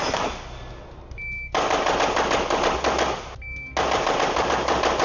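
Glock 19 pistol fired in three rapid strings of shots: a first string ending about half a second in, a second from about two seconds in, and a third from about four seconds in. A short high beep comes just before the second and the third strings.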